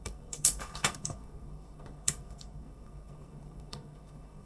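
Sharp plastic clicks and clacks of a BBC Master computer keyboard's bare key switches and frame being pressed and prised at by hand, about eight of them at uneven intervals, over a faint steady low hum.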